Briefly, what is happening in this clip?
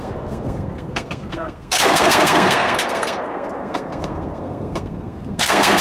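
Browning Automatic Rifle firing short bursts on its slow rate of fire.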